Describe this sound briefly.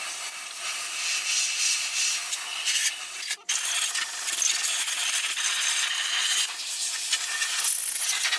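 Scratchy scrubbing and rubbing on the bare cast-iron cylinder block of a 7.3 Powerstroke diesel as it is cleaned by hand after machining. The sound is steady and breaks off briefly several times.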